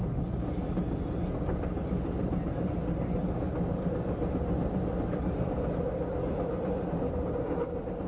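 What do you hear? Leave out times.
Ride noise heard from inside a 1992 Morrison-Knudsen 3200-series CTA rapid transit car in motion: a steady rumble of steel wheels on rail.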